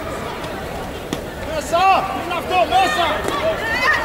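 Several short, high-pitched shouts in quick succession from about two seconds in, with two sharp impact smacks, one just before the shouts and one among them.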